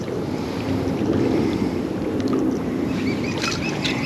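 Steady low wind-and-water noise around a kayak. Near the end a bird starts calling in short repeated chirps.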